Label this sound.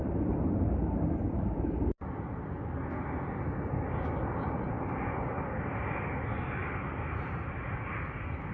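airplane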